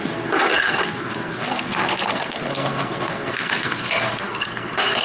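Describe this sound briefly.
Clattering of iced drinks being assembled: ice and hard dalgona candy pieces knocking against plastic cups, and plastic dome lids being fitted, in a series of sharp clattering bursts.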